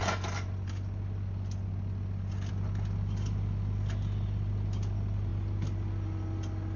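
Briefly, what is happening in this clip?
A hydraulic backhoe's engine runs steadily under throttle.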